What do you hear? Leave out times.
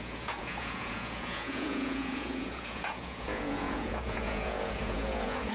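Large shop-built disc sander running while the edges of a wooden box are pressed against the spinning abrasive disc: a steady scraping hiss of sanding over a low motor hum, with scattered sharp clicks as the box is shifted on the table.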